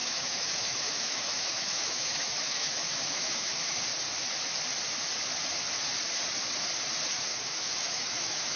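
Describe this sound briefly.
Small waterfall spilling over rock ledges into a shallow stream: a steady, even rush of water with no break.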